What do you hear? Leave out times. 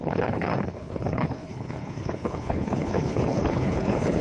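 Wind buffeting the camera's microphone while riding at speed: a continuous rushing rumble that rises and falls.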